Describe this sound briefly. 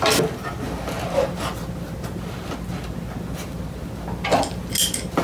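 Scattered metal clinks and knocks of hand tools and machine parts being handled during assembly of a wooden hand-powered band saw.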